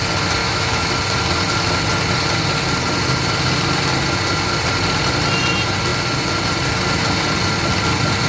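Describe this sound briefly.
Belt-driven wood lathe running steadily, its motor giving a constant hum with a steady high whine, as a turned wooden bed leg spins under a hand-held polishing cloth.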